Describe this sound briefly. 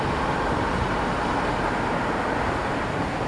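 A steady rumble of distant city traffic, with wind on the microphone.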